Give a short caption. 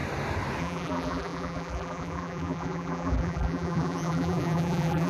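Road traffic.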